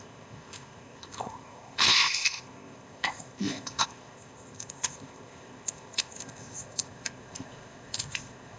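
Sharp clicks and clinks of a Chanel J12 ceramic watch bracelet and its steel folding clasp being handled as a spring bar is fitted. A louder, brief clattering rattle comes a little over one and a half seconds in, and a run of small sharp clicks follows in the second half.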